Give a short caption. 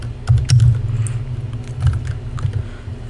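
Typing on a computer keyboard: a few separate keystrokes, irregularly spaced, as code is entered.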